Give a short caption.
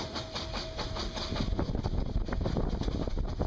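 Narrow-gauge steam train heard from on board while running: wheels clattering over the rails, with the locomotive's working noise.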